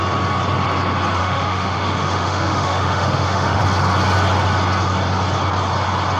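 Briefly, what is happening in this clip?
Vought F-8 Crusader jet engines (Pratt & Whitney J57 turbojets) running at high power on a carrier flight deck, loud and steady.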